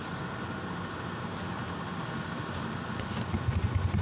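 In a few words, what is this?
keyboard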